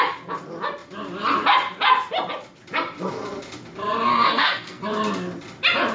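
A litter of young puppies yipping and barking in short, overlapping calls as they play and tussle.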